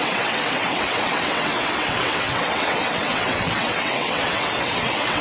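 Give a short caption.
Steady rush of a flowing stream, an even hiss with no distinct events.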